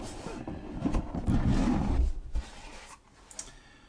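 Cardboard board-game box lid being slid off its base, a rustling scrape of card on card, with a low thump just after two seconds in.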